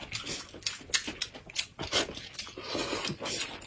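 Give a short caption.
Close-miked eating sounds of two people: noodles slurped and braised meat chewed with wet smacking.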